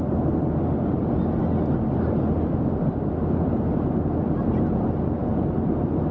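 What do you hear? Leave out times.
Steady cabin noise inside a Boeing 737-700 airliner: a constant loud roar with a low hum underneath, with passengers' voices murmuring in it.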